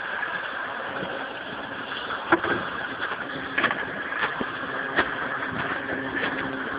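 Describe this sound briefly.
Steady drone of a running engine.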